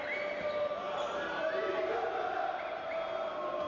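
Basketball being bounced on a hardwood court by a player at the free-throw line, a few faint thuds under the steady noise of an arena crowd's voices.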